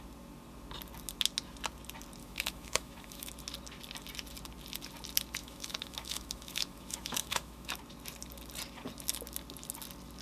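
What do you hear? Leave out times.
Dry sheets of roasted laver (gim) crackling and crinkling under the fingers as mini gimbap rolls are filled and rolled by hand, with many small scattered clicks over a steady low hum.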